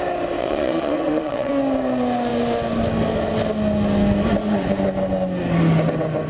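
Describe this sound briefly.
Onboard sound of a Honda sport motorcycle's engine at track speed, with rushing air. The engine's pitch rises and falls gently through the corners.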